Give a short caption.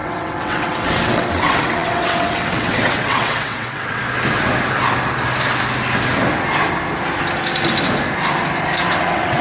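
Automatic wire-mesh fence panel welding machine running.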